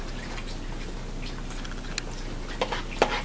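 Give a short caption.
Eating sounds.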